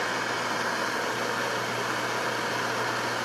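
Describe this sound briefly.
Jeweller's gas torch burning with a steady hiss as its flame heats a silver filigree joint for soldering.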